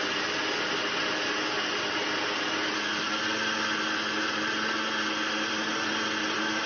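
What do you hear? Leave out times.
Countertop blender: a few short knocks.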